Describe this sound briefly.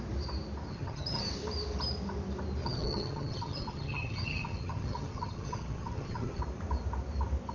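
Outdoor bird chorus of small birds chirping over a steady high-pitched drone.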